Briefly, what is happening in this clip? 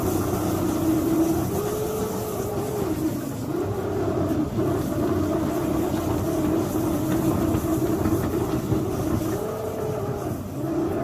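Miniature ride-on locomotive running steadily under load while its front plow pushes through heavy, wet snow. The drive gives a continuous drone whose pitch keeps wavering up and down as the load changes, mixed with the rush and scrape of the snow against the plow.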